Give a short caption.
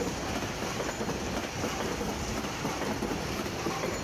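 Hinge joint field fence machine running: a steady, dense mechanical clatter that goes on without a break.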